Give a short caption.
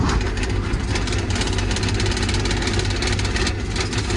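John Deere tractor's diesel engine running steadily, heard from inside the cab while driving over rough ground.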